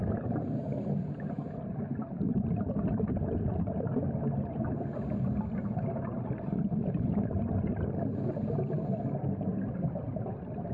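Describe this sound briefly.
Scuba regulator breathing recorded underwater.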